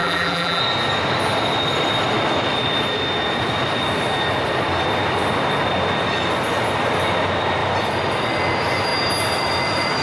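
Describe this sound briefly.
A double-stack intermodal freight train rolling past with a steady rumble. Its wheels squeal in long, steady high-pitched tones, typical of flange squeal on a tight curve.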